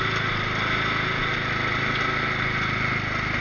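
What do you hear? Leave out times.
Cub Cadet XT1 lawn tractor engine running steadily while plowing snow with a front blade.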